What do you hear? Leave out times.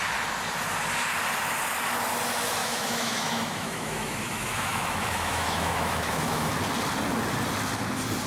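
Street traffic on wet, slushy asphalt: cars and trolleybuses passing with a steady hiss of tyres on the wet road.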